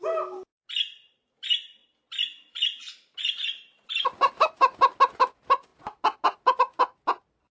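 Red lory calling: a string of short shrill squawks, then a fast run of harsh chattering notes at about six a second, with a brief lower call at the very start.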